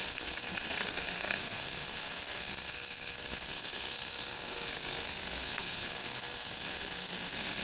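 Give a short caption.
Steady, high-pitched chorus of crickets chirping.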